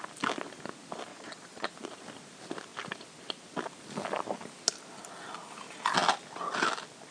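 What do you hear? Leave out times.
A person chewing breaded schnitzel close to the microphone.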